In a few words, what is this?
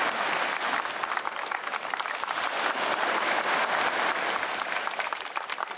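sea waves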